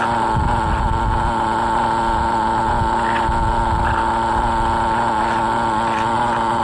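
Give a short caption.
Two-stroke .21 nitro glow engine of an RC monster truck idling steadily with a buzzing hum.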